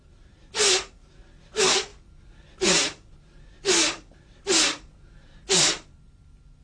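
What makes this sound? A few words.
breathing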